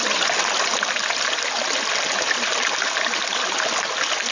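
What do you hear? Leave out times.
Steady, even flowing-water sound like a running stream, unbroken throughout.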